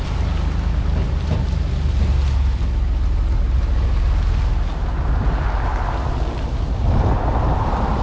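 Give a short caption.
Wind buffeting the microphone.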